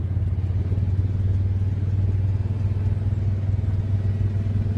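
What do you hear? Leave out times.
A MAN concrete mixer truck's diesel engine running.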